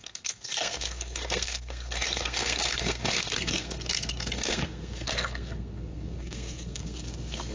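A baseball card pack wrapper being torn open and crinkled: irregular papery crackles for several seconds. A steady low hum sets in about a second in.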